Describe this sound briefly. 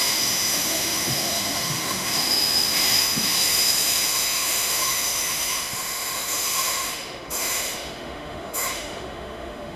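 Electric multiple-unit passenger train running through the station.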